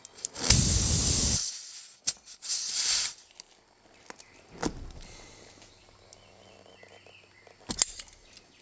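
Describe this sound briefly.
Hand work of plugging a lawn mower tire with a plug kit: small clicks and handling of the insertion tool.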